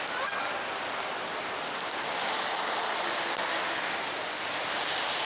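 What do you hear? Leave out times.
A flock of geese honking as they fly overhead, over a steady hiss that swells and fades. A few sharp clicks cut through.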